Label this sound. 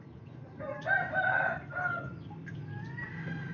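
rooster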